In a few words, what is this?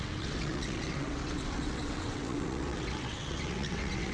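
go-kart engine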